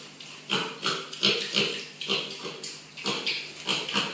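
A four-and-a-half-month-old mini pig grunting: a string of short grunts, two or three a second.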